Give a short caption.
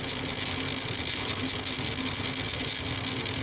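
A steady, dense crackling hiss over a low, constant hum on a live webcam's audio feed.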